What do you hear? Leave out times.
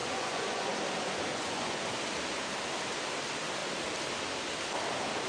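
Steady wash of noise from a water polo game in an indoor pool: water churned by swimming players, with faint voices in the background.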